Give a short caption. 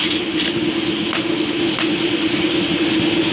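Plastic sachets and packets crinkling as they are torn open and handled: a dense, continuous crackly rustle.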